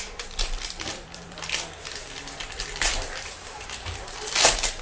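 Trading cards and foil pack wrappers being handled: soft rustles and a few short swishes of cards sliding, the loudest about four and a half seconds in.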